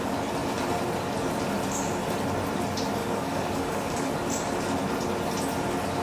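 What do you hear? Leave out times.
Rainwater running down a cup-style rain chain: a steady splashing trickle.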